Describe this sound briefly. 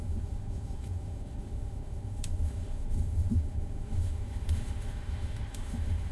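A few light clicks of a metal spudger against a smartphone's display frame, amid handling noise and a steady hum.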